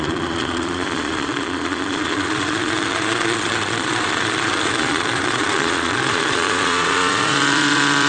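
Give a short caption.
A pro stock 4x4 pulling truck's engine, in a Ford F-series pickup, running hard under load as it drags a weight-transfer sled.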